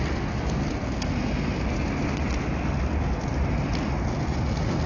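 Branches burning in a metal barrel fire, crackling with a few scattered sharp pops over a steady low rumble.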